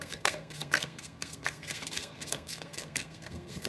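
A deck of tarot cards being shuffled by hand: a quick run of short card snaps and slides that thins out near the end.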